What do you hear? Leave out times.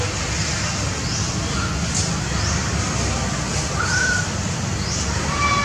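Forest ambience.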